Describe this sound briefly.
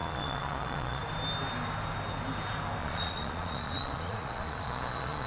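Radio-controlled model airplane's motor and propeller running in flight: a steady high whine that drifts slowly higher in pitch over a rushing haze.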